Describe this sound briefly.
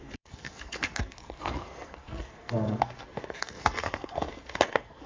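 Teeth biting and crunching frozen ice, in sharp separate crunches over a steady electrical hum.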